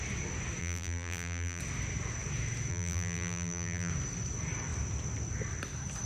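Forest ambience: a steady, high-pitched insect drone over a low rumble, with a few faint clicks.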